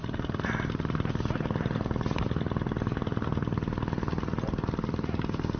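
A small engine running steadily, with a fast, even chugging pulse.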